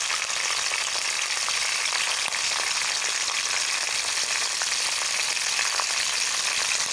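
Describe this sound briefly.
Curry leaves, mustard seeds, cumin and urad dal sizzling steadily in hot oil in a nonstick pan: a tempering frying.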